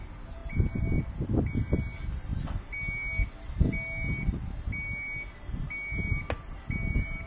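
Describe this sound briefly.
Amway eSpring water purifier control board beeping.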